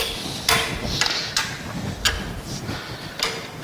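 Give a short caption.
Ratchet wrench clicking on a steel nut inside a cast-iron stoker engine crankcase: about seven sharp, irregularly spaced clicks, some with a short metallic ring, as the nut is worked loose.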